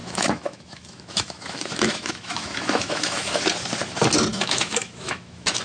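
Packaging being handled as a computer's accessories are unpacked: an irregular run of clicks, crackles and rustles from cardboard and plastic.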